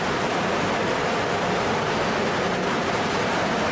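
Steady hiss of background noise, even throughout, with no distinct knocks or strokes standing out.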